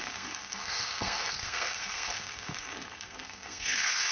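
Buttered pav buns sizzling on a hot tawa, with a few light knocks of a wooden spatula. About four seconds in the sizzling surges loudly as the spatula presses down on a bun.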